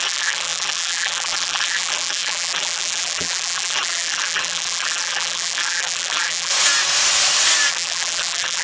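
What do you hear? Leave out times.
Electric angle grinder running steadily, its disc grinding a small block of monkeypod wood: a continuous loud hiss over the motor's whine.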